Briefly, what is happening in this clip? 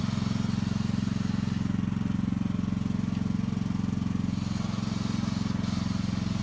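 Wheel Horse garden tractor engine running steadily under load, pulling a plough through garden soil.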